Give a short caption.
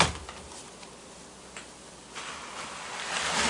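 A few light taps and thumps from a cat's paws and a hemp rope on a tatami mat.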